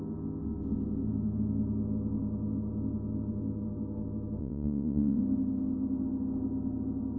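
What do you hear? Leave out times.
32-inch Paiste Symphonic gong ringing continuously, a dense wash of many sustained overtones.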